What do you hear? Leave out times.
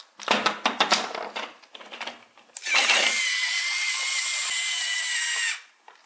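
Chunky plastic toy building blocks clattering as hands rummage through a loose pile.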